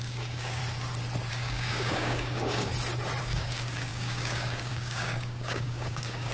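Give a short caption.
Slime loaded with foam microbeads being kneaded and pressed by hand.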